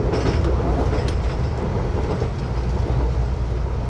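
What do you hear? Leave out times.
Electric commuter train running at speed, heard from inside the carriage: a steady, loud low rumble of wheels on rail, with a few short clicks and rattles.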